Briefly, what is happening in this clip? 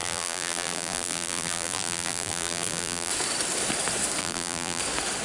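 Water buffalo dragging a wooden harrow over dry ploughed soil: scattered plodding steps, knocks and scrapes of clods over a steady outdoor hiss.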